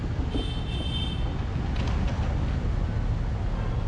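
Steady low rumble of engine and traffic noise, with a brief thin high tone about half a second in.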